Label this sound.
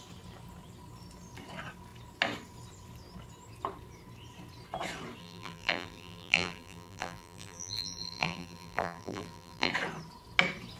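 spatula stirring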